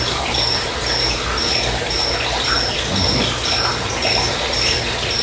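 A cricket chirping steadily, short high chirps about twice a second, over a low steady hum.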